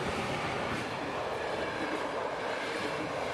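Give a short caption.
PKP Intercity passenger coaches of a locomotive-hauled train rolling over a level crossing, a steady rumble and clatter of wheels on the rails.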